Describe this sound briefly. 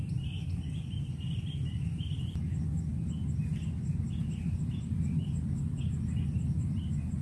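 Outdoor ambience: a steady low rumble under short, repeated chirps of small birds.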